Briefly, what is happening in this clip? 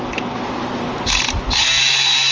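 Milwaukee M12 cordless 1/4-inch ratchet running a bolt in short bursts, its motor whining as it starts and stops several times.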